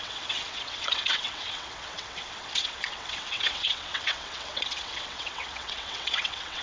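Wild boars rooting in wet mud: faint, scattered wet clicks and smacks from their snouts and mouths, the sharpest about three and a half seconds in, over a thin steady high hiss.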